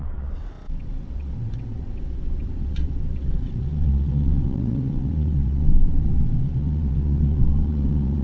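Car engine and road rumble heard from inside the cabin while driving, with the engine's pitch rising as the car accelerates around the middle.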